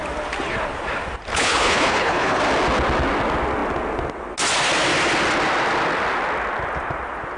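A faint wavering wail, then two sudden, very loud blasts about three seconds apart. Each overloads the recording and dies away slowly in a long noisy tail.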